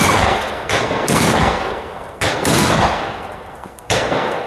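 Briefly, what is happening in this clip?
A shotgun fires in quick strings of several shots, and each shot rings out with a long echoing tail.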